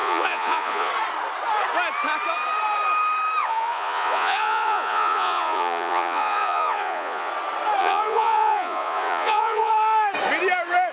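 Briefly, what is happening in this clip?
Stadium crowd shouting and cheering during a rugby match, many voices overlapping, with individual shouts close to the microphone.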